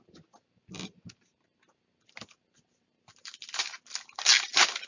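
Foil wrapper of a Topps Chrome baseball card pack being torn open and crinkled by hand: a few short crackles, then a dense, louder run of tearing and crinkling over the last two seconds.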